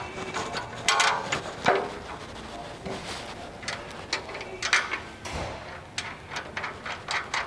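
Irregular metal clicks and clinks as 1/2-inch bolts, washers and nuts are fitted by hand through a steel plow shoe bracket on the back of a snowplow blade.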